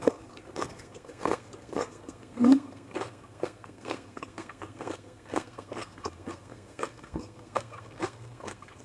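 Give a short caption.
Close-miked eating of barbecue-style pork, okra and rice.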